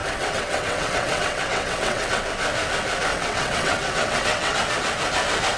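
Sleeping English Cocker Spaniel breathing fast and raspily as it dreams, in a quick, even rhythm.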